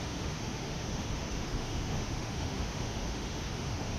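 Steady, even rushing noise that goes on without a break or change.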